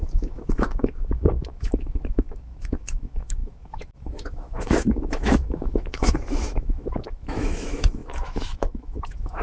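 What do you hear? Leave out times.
Close-miked eating of soft whipped-cream cake: a dense, continuous run of short wet mouth smacks and chewing clicks.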